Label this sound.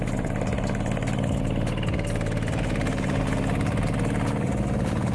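tractor engine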